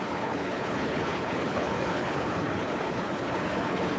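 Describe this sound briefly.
Steady rushing of a fast river blended with the rolling rumble of a long CP coal train's hopper cars passing along the far bank.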